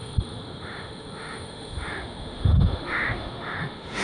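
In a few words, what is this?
crow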